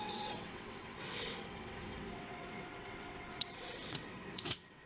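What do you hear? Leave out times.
Metal plug follower pushing a brass lock plug out of its cylinder housing: faint metal-on-metal rubbing and sliding.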